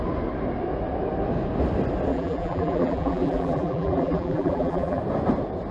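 SEPTA Market-Frankford Line train departing, the cars rumbling and clattering past on the rails as they pick up speed, easing off near the end as the last car moves away.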